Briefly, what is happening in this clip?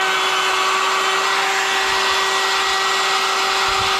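Compact trim router starting up.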